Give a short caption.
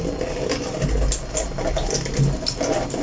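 Dirty water from a blocked sink pouring out of an opened PVC bottle trap into a plastic bucket.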